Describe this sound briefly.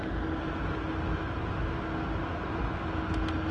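Steady rumble and rattle of an Amtrak Superliner sleeping car riding along the track, heard from inside the compartment.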